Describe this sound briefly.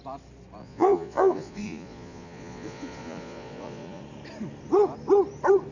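Pit bull barking in quick runs of three or four barks, about five runs with pauses between.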